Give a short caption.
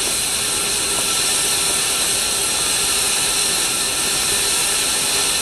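Stovetop whistling kettle heating water over a gel-fuel camping stove: a steady faint sizzling hiss as the water warms toward the boil, not yet whistling.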